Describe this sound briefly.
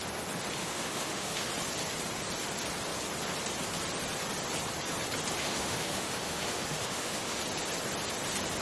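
Steady rain falling and splashing into standing water on a flat surface, an even hiss of many drops.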